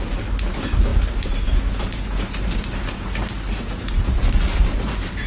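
Ratchet mechanism of an Olsa Tools 1/4-inch drive click-type torque wrench turned slowly by hand, its pawl clicking over the gear teeth. About ten light, separate clicks, spaced half a second or more apart.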